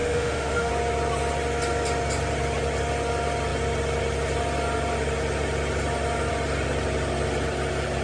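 An engine idling steadily, with a low even hum and a faint higher steady whine over it. The running note changes just before the end.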